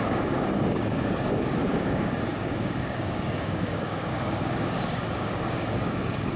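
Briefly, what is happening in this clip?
Airliner engines at takeoff power during a departure.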